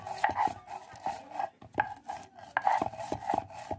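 Stone pestle (nora) rubbed back and forth on a sil grinding slab, grinding soaked chana dal into a coarse paste: repeated rasping strokes with sharp clicks a few times a second.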